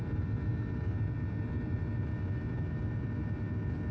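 CFM56-7B turbofan engines of a Boeing 737-800 at climb power, heard from inside the cabin: a loud, steady low rumble with thin steady whining tones above it.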